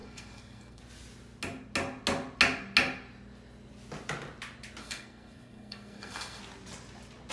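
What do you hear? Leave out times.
Knocks and clatter of a wooden spindle chair frame being handled and turned over on cardboard.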